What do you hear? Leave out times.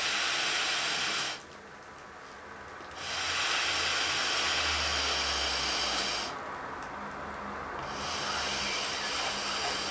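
Air hissing through a thin tube into a plastic carrier bag as it is inflated.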